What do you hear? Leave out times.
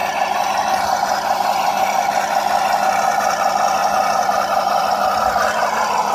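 WPL B36 Ural RC model truck crawling up a rocky dirt slope: its drive runs with a steady engine-like hum and whine that shifts in pitch a few times as the throttle changes.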